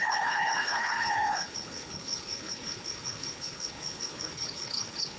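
A rooster crowing, the held call ending with a slight drop about one and a half seconds in, over an insect's steady high chirping pulses, about four a second.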